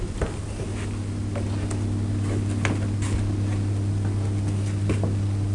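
Australian magpie's claws ticking on the floor as it walks: a handful of light, scattered taps over a steady low hum.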